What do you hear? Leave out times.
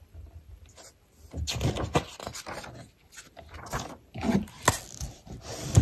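Book pages turned and flipped by hand, paper rustling a few times over.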